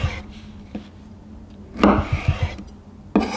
Sound effects > Human sounds and actions
cutting tomato
Slicing tomato in a kitchen
knife, tomato, slicing, cook, vegetables, cooking, cutting, kitchen, food, board, slice, vegetable